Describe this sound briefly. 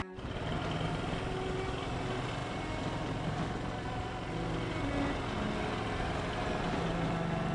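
Small motorcycle's engine running on the move, with wind and road noise on the onboard microphone; the engine note shifts up and down.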